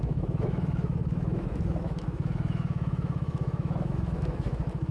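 Small motorcycle engine running steadily at low speed, its exhaust putting in quick even pulses while the bike rides along a sandy dirt track.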